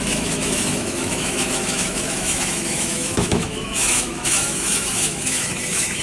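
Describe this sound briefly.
Thin plastic food bag rustling and crinkling as it is filled and twisted shut by hand.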